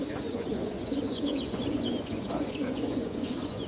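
A mass of racing pigeons crated in a transport truck, cooing together in a steady low murmur, while small songbirds chirp and twitter in quick high notes over it.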